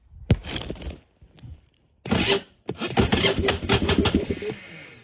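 Electric starter cranking the freshly rebuilt two-stroke single of a Beta RR 300 enduro bike on its first start attempt. There is a short burst of cranking about half a second in, then a longer, louder run of irregular knocks from just past two seconds that stops near the end.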